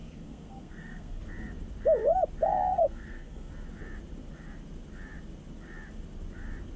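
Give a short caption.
Spotted dove cooing.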